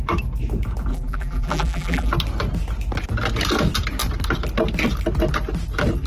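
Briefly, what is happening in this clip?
Hands handling and pulling wiring and crimp connectors in a marine air conditioner's control box.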